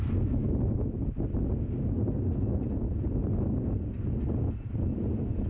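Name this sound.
wind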